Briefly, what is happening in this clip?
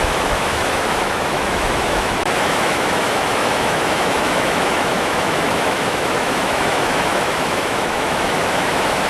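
Creek water pouring over a low mill dam and churning in the whitewater below.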